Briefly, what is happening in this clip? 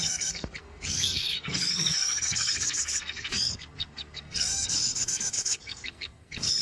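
A noisy chorus of many kinds of small songbirds chirping, trilling and calling over one another: a mixed bird-lure recording meant to draw in wild birds. Calls overlap densely, with rapid trills and quick up-and-down whistles, broken by a few short dips.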